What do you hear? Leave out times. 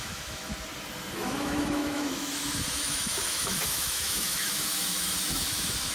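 Steady hum and low rumble of an electro-hydraulic CNC press brake running at rest.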